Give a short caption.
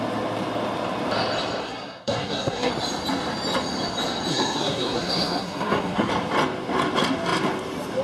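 Diesel engine of a John Deere 2454D tracked log loader running steadily while its grapple handles logs, with high whining at times and logs knocking.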